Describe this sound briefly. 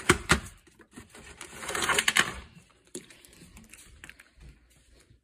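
Plastic shrink-wrap crinkling and thin plastic water bottles clattering as one bottle is pulled out of a 40-bottle case.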